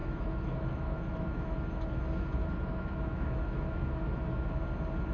cologne, deutz, station, conveyer belt
sound of a conveyer belt parallel to the stairs that lead to the rail tracks
soundmap d - social ambiences and topographic field recordings